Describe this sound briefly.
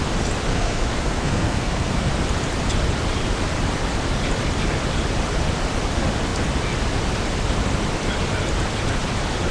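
Steady, even hiss that does not change throughout, like the noise of a webcam microphone turned up high.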